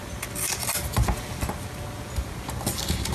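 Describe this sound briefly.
A paper sticker being peeled and pressed onto a planner page: scattered light clicks and taps of fingers and fingernails on paper, with a brief soft rustle.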